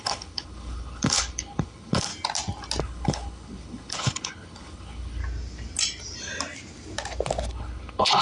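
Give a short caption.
Clear plastic bag of cookies being handled, with scattered sharp clicks and short crinkles at uneven intervals.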